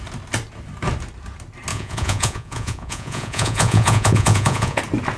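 Irregular clicking and scraping of electrical wire being pushed through PVC conduit, the wire snagging inside the pipe's bends. The clicks come thicker and louder about three and a half seconds in.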